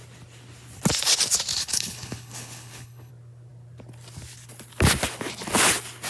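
Rustling of bedding and knocks against the phone close to the microphone as a child moves about on a bed: a sharp thump about half a second in followed by a couple of seconds of rustling, then another thump and rustling about four and a half seconds in, over a steady low hum.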